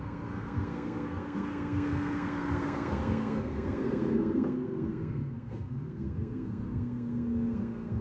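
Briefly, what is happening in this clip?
Road traffic: diesel semi-trucks and cars passing close by, the rush of tyres and engines swelling and fading as each vehicle goes past, with diesel engines running underneath.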